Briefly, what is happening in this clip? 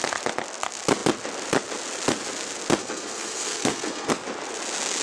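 Fireworks going off.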